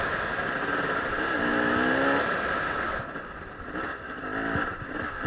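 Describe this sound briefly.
Dirt bike engine on a gravel trail, revving up and falling back through the gears.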